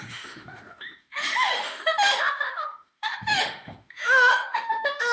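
Girls laughing hard in several long bursts, loudest near the end.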